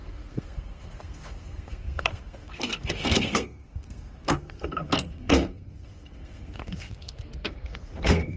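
Fold-out tailgate step on a Ford Super Duty pickup being handled and stowed: a series of metallic clicks, clanks and rattles from its handle pole and latches, with a louder clank near the end.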